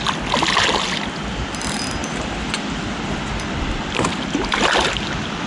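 A hooked trout splashing at the surface as it fights, in two short bursts, about half a second in and about four and a half seconds in, over a steady low background rumble.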